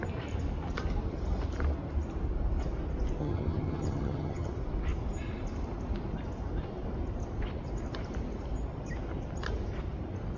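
Birds chirping in short, high, repeated calls over a steady low rumble, with a sharp click about half a second in and another near the end.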